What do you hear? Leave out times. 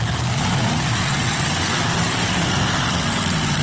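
Engines of several full-size demolition derby cars running and revving together, a loud, continuous racket whose pitch keeps rising and falling as the drivers push and ram.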